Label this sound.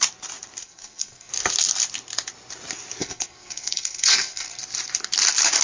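foil wrapper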